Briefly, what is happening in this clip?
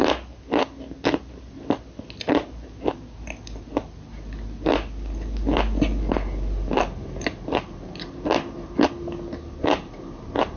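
Chunks of 'beze' chalk coated in wet red clay being bitten and chewed.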